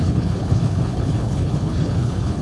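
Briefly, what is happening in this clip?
Steady low background rumble with no distinct events.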